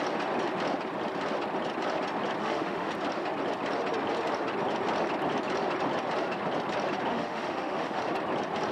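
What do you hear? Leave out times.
Large vintage stationary engine with a heavy spoked flywheel running with a steady mechanical clatter.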